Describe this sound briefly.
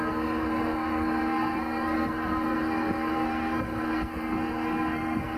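Outboard motor of a ski boat running steadily at towing speed, a constant drone.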